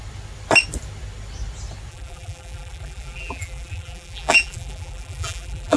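Pen-probe battery spot welder firing weld pulses through a metal tab on an 18650 cell terminal: a sharp snap about half a second in and another about four seconds in, with two more close together near the end.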